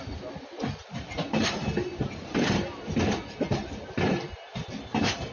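Wheels of passing LHB passenger coaches clacking over rail joints: sharp metallic knocks about every second, over a low rolling rumble.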